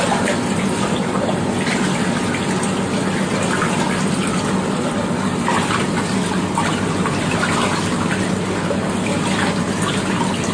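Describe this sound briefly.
Rinse water pouring steadily from a PVC drain pipe onto a tiled floor as a water-filter tank is backwashed until the water runs clear. A few sharp clicks come later.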